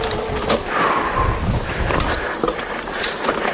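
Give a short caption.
Electric mountain bike's motor whining steadily under pedalling, its pitch wavering a little. Several sharp clicks and knocks come from the bike over the trail.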